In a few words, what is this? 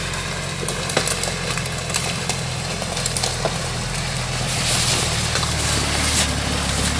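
car engine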